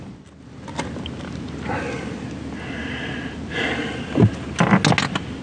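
Handling noises: scattered faint clicks, then a cluster of sharp knocks and rattles about four to five seconds in.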